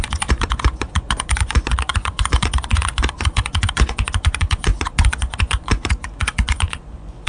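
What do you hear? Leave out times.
Modded RK61 mechanical keyboard with stock Tecsee Sapphire V2 tactile switches and Artifact Shield Cherry-profile keycaps, dampened with silicone pour, tape and PE foam mods, typed on steadily. It gives a fast, continuous run of keystroke clacks.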